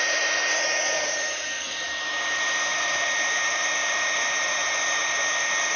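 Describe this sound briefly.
Worx MakerX WX743 cordless heat gun running, blowing hot air onto heat-shrink tubing over a soldered connector. It gives a steady rush of air with a thin, high, steady whine from its fan.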